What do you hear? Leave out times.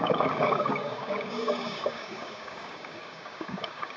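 Scuba regulator exhaust heard underwater.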